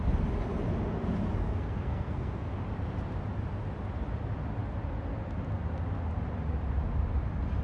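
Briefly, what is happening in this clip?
Steady rumble and hiss of road traffic, deepest in the low end, with no single vehicle or event standing out.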